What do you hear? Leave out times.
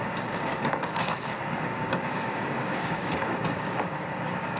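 Steady radio hiss with scattered crackles and clicks on the Apollo 11 air-to-ground voice link from the lunar surface.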